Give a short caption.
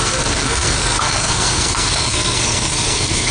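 Food frying in a pan on the stove: a steady sizzle with scattered small pops and crackles.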